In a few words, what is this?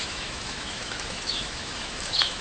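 rain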